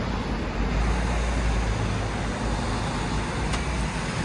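Steady road traffic noise: cars driving past on a city street, a constant rumble of engines and tyres.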